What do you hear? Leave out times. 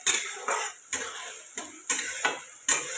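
Chopped onions tipped into hot oil in a steel kadhai, frying with a steady sizzle.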